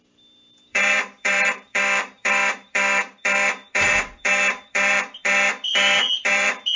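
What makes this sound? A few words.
fire alarm horn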